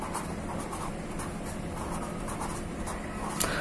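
Marker pen writing a word on paper: faint, short scratching strokes of the tip across the sheet.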